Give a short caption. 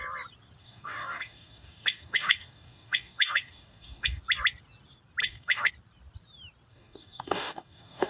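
Common quail calling: short calls repeated in quick groups, over and over, with a fainter high twittering behind them and two sharp clicks along the way.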